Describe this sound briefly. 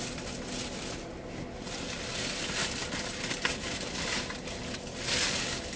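Street traffic heard from inside a stopped car: a steady low engine hum.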